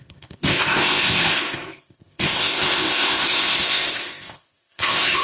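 Electric mixer grinder running in three short bursts with brief pauses between them, coarsely grinding whole dry-roasted spices (cumin, ajwain, coriander seed, black pepper, fennel, cardamom) into pickle masala.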